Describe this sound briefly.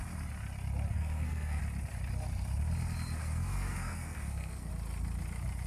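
A car engine running steadily with a low-pitched hum, with faint voices in the background.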